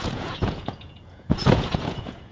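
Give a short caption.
Trampoline bouncing.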